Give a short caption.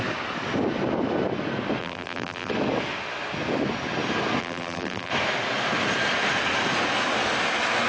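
Jet airliner engines on approach and landing: a rushing roar that swells and dips unevenly.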